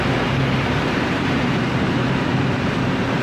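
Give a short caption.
Steady engine drone and road noise heard from inside a moving vehicle on a wet road.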